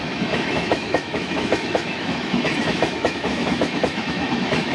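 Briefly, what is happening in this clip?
LHB passenger coaches of an express train rolling past close by, their wheels clattering over the rail joints in a steady stream of clicks over a continuous rumble.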